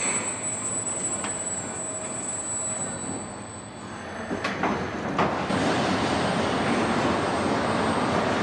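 Automated battery-plant machinery running: a steady mechanical rumble and hiss, with a few sharp clanks about four and five seconds in, after which the machine noise becomes louder and fuller.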